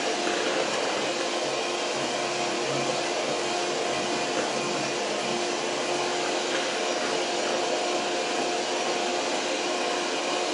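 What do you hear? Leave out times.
Electric stand mixer running steadily, its beaters whipping fresh cream and sugar to a foam: an even motor whir with a steady hum.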